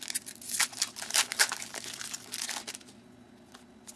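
Foil wrapper of a 2009 Topps UFC Main Event trading card pack crinkling as the hands open and handle it, in dense bursts for about three seconds, then going much quieter.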